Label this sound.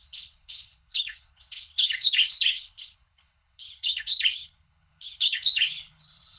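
prinia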